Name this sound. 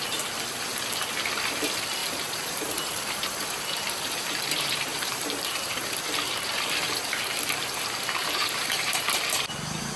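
rain, frying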